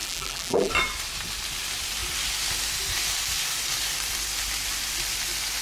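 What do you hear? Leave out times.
Bacon, onions and peas sizzling steadily in a frying pan as they are stirred, on medium-low heat with the pan cooled by the freshly added cold peas.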